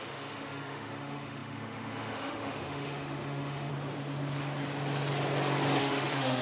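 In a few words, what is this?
race truck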